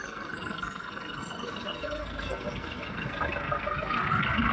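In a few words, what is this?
vehicle engine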